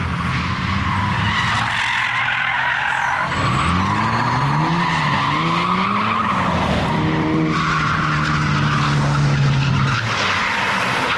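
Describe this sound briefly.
Drift cars sliding through a corner one after another, tyres squealing and screeching while the engines rev up and down hard, the engine pitch repeatedly rising and dropping.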